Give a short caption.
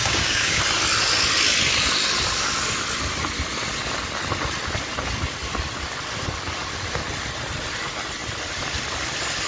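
Vehicle ride in city traffic: steady engine and road noise with a low rumble throughout.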